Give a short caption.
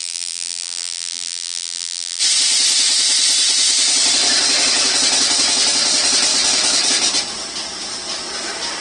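Machinery in a robotic casting cutting-and-deburring cell.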